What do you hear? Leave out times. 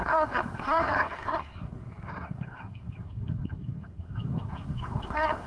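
A flock of brent geese calling, many short honking calls overlapping without a break.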